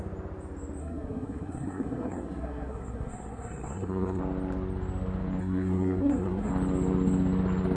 Howwell Wood, Hemsworth, UK - Helicopter flies over wood
In the wood one evening before sunset for Foley purposes, gathering some bird sounds which were drowned out by a passing helicopter.
Recorded with Zoom H1